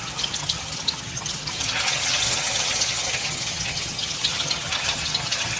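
Marinated chicken pieces sizzling and crackling in hot oil in a frying pan, getting louder about one and a half seconds in.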